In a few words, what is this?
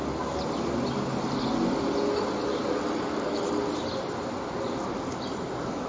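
pigeon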